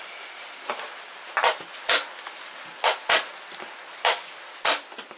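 Wooden chess pieces being set down hard on the board and the chess clock's buttons being pressed during a fast blitz exchange: seven sharp knocks in quick, uneven succession.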